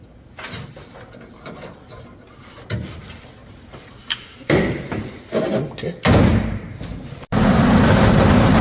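A few knocks and clunks of metal panels and parts being handled in the furnace cabinet, the two loudest about five and six and a half seconds in. About seven and a half seconds in, the furnace blower motor's steady running noise comes in abruptly.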